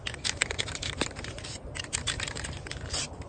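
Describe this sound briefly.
Irregular rustling, scraping and clicking as a mesh camouflage net and an aerosol spray-paint can are handled over cardboard.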